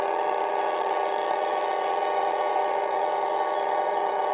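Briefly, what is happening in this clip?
A diesel locomotive's air horn sounding one continuous chord of several steady tones without a break, a horn that blared for about three hours.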